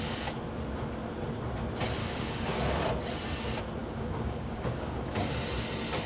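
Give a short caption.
Cordless drill/driver with a 5/16 nut-driver bit backing out screws on a dryer's front panel.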